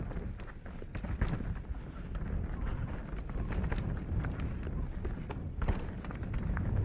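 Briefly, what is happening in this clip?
A mountain bike being ridden down a dirt forest singletrack: the tyres rumble over dirt and roots and the bike rattles and knocks over bumps, with heavy wind buffeting the camera microphone.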